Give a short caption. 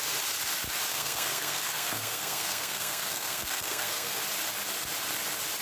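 Water poured into a hot frying pan of dry-fried okra, hissing loudly as it hits the pan and boils into steam.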